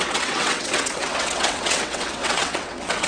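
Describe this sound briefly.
A clear plastic zip-top bag crinkling and rustling as it is handled.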